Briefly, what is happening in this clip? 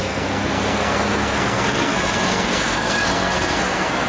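Busy city road traffic: cars driving past close by.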